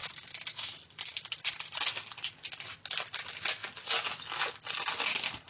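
Plastic wrapper of a 2008-09 Upper Deck Series 1 hockey card pack crinkling and tearing as the pack is opened, an irregular run of crackles and rustles.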